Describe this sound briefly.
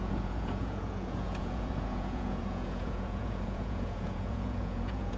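Heavy diesel engine of a Komatsu D61EX bulldozer running steadily and slowly growing quieter.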